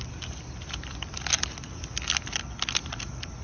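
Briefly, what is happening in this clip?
Plastic snack wrapper crinkling and tearing as a macaque bites and pulls it open.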